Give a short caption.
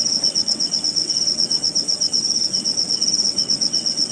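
Cricket chirping: a high, fast, even run of pulses that never pauses, over low background noise.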